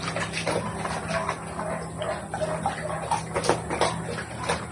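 Two dogs eating dry kibble: irregular crunching and small clicks of kibble and muzzles against metal bowls, over a steady low hum.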